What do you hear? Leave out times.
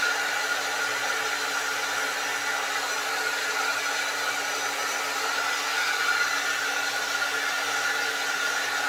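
Handheld hair dryer running steadily: a rushing hiss of air with a steady high whine from the motor.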